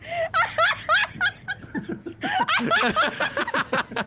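A woman and a man laughing hard together, the woman's laugh high-pitched and in quick pulses, with the man's lower laugh joining about two seconds in.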